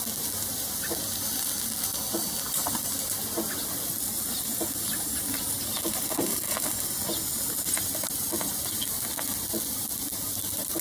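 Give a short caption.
Meat roasting on a rotisserie spit over gas flames, sizzling with irregular pops and crackles over a steady hiss as fat drips onto the burner.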